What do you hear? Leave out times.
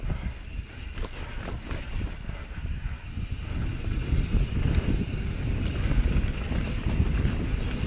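Bird Aeris mountain bike ridden fast down a dirt trail: rumbling tyres and wind on the microphone, with a constant irregular clatter and knocking as the bike rattles over roots and bumps.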